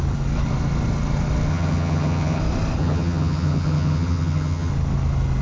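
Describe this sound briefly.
Royal Enfield Super Meteor 650's parallel-twin engine running steadily at cruising speed, its pitch drifting slowly up and down with the throttle.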